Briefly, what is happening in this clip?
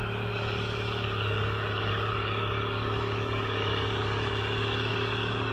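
Case 2294 tractor's diesel engine working steadily under load while pulling a Hesston 4900 large square baler through straw.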